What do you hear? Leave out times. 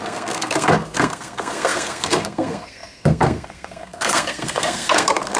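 Cardboard toy packaging being handled and opened: irregular rustling, scraping and tapping.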